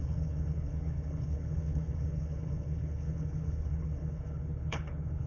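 A steady low hum runs throughout, with a single light clink about four and a half seconds in.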